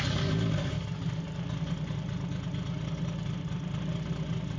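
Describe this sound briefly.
Freshly built Toyota 1.5JZ inline-six (1JZ head on a 2JZ block) started for the first time. After a short steady whine.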